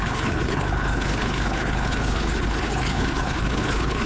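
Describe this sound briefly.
Off-road go-kart's small engine running steadily while the kart is driven along.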